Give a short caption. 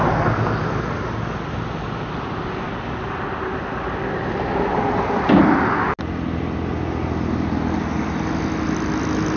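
Diesel engine of heavy earthmoving machinery working, its sound swelling and easing off several times as it takes load.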